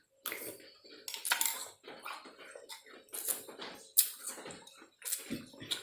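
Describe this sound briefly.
Eating sounds: a metal spoon clinking and scraping in a ceramic bowl of es buah (milky iced fruit dessert), with wet slurping, as irregular short clicks throughout.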